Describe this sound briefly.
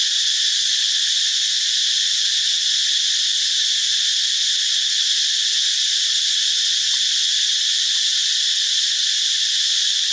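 Steady, high-pitched drone of a chorus of insects, unchanging in pitch and level.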